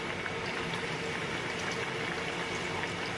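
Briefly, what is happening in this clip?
Battered chicken thigh pieces deep-frying in hot oil, a steady sizzling and bubbling.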